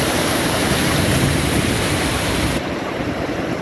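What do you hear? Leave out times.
Sea surf breaking and washing up a sandy shore close by, a continuous rush of water and foam.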